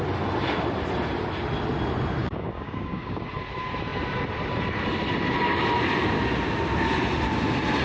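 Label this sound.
jet airliner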